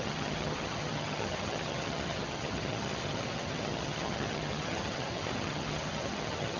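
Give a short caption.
Waterfall pouring into its plunge pool: a steady, unbroken rush of falling and churning water.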